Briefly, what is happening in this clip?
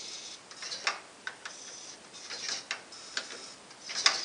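A 1926 Ford Model T being hand-cranked for a cold start: a high buzz from its trembler ignition coils comes and goes, with sharp clicks and knocks from the crank.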